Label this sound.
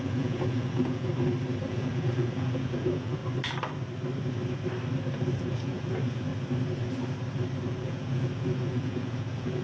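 stir-frying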